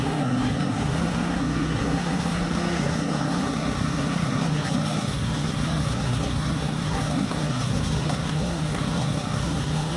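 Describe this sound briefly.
A small portable generator engine runs steadily under the crackle of arc welding on a shopping cart's steel frame.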